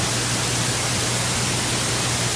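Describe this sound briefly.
Steady hiss with a low, even hum: a recording's noise floor, with no voices or distinct sounds.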